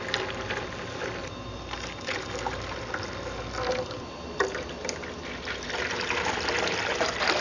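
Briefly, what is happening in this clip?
A stream of liquid poured into a metal tray.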